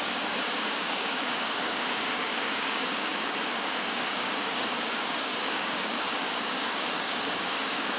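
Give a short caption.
Shallow stream running over stones and small riffles, a steady, even rush of water.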